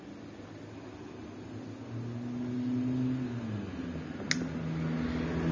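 A low motor hum that swells and then drops to a lower pitch partway through, with one sharp click near the end.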